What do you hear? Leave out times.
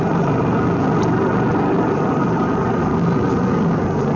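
Coastguard search-and-rescue helicopter hovering, its rotors and turbines making a loud, steady rumble.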